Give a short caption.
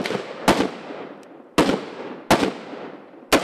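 Semi-automatic rifle fire from M4-style carbines.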